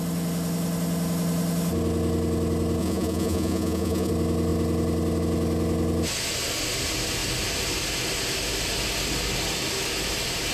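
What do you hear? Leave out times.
Makino a500Z 5-axis machining center cutting ductile iron: machining noise with a steady hiss that changes abruptly several times.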